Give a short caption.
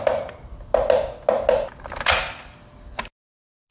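Handling noise from a small plastic desktop evaporative air cooler and its packaging.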